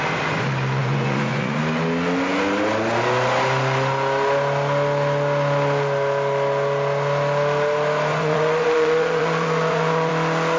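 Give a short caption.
Ferrari 360 Modena Spider's 3.6-litre V8, fitted with a Supersprint exhaust, running loud under load on a chassis dynamometer.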